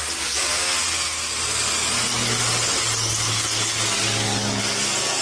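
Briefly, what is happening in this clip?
Corded electric drill boring into a concrete post, running steadily with its pitch rising and falling a little as the bit loads; it is drilling anchor holes for a roll-up door's steel side guide.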